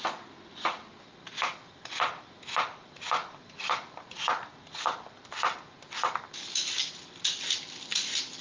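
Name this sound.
knife chopping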